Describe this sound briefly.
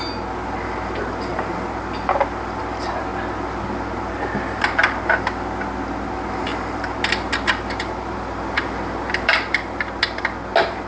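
Irregular light metallic clicks and taps of a wrench working on the alternator's positive-lead nut, over a steady low background hum.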